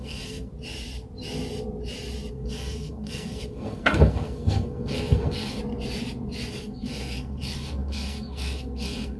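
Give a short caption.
Soft wave brush strokes through short, cream-moisturized 360-wave hair.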